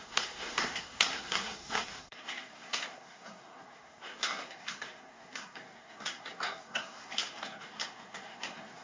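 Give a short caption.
Hand-cranked 3D-printed circular sock knitting machine running, its plastic cam ring driving the needles up and down in their slots with a rapid, irregular clicking and clattering as it knits a tube of yarn.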